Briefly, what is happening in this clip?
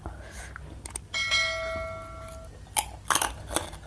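Close-up chewing and crunching of crispy fried macaroni snack, with sharp crackles as the pieces are bitten and chewed.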